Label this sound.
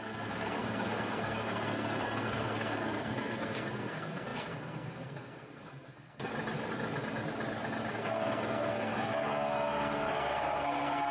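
milling machine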